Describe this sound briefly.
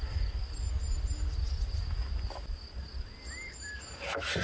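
Crickets or similar insects keep up a steady high-pitched trill, with short bird chirps here and there.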